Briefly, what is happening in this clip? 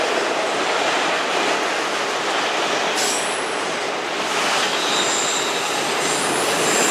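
Freight train of autorack cars rolling slowly around a curve: steady wheel-on-rail rumble and clatter, with short high-pitched flange squeals coming and going from the wheels grinding through the curve.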